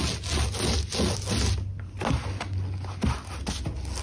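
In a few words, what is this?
paint roller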